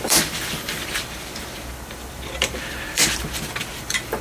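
Hand screwdriver loosening the motor-mount screws on an electric skateboard's belt-drive truck: two sharp clicks about three seconds apart, with a few faint ticks between and after.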